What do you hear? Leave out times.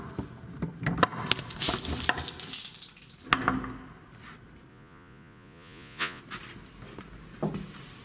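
Footsteps and knocks of someone climbing stairs in a small room.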